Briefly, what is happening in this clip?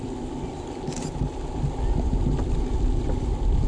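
Wind buffeting an action camera's microphone outdoors, a steady low rumble.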